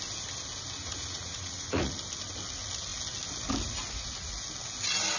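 Zucchini and onions sizzling in a carbon steel paella pan over a charcoal grill: a steady hiss. A few sharp clinks and scrapes of a metal spatula on the pan come about one and a half and three and a half seconds in and cluster near the end as the vegetables are stirred.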